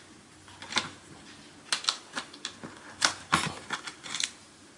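Scattered light clicks and taps, about a dozen, from hands working scissors and zip ties against the hard plastic shell of a pet carrier.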